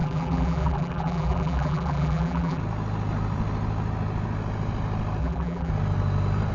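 JCB 3DX backhoe loader's diesel engine running steadily while it swings its arm, its note changing about two seconds in. A sharp clank comes near the end as the bucket comes over the trolley.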